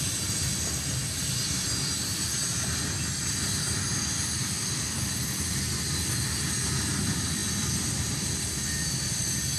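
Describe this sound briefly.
Loaded Herzog ballast hopper cars rolling past on the rails: a steady rumble of wheels on track, with thin high-pitched squealing running over it.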